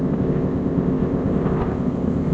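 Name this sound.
motorcycle engine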